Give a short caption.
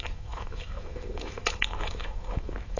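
Close-miked chewing and biting of stir-fried rice vermicelli with fried tofu and vegetables: a continuous run of small wet crunches and mouth clicks. A faint steady low hum sits underneath.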